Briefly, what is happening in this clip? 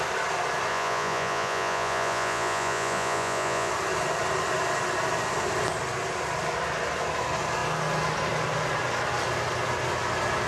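A machine or engine running steadily close by: a loud, unchanging hum that starts abruptly and never changes pitch.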